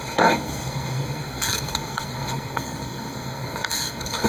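Firecrackers going off: one sharp bang with a short echoing tail about half a second in, then a handful of smaller sharp pops, one of them louder near the end.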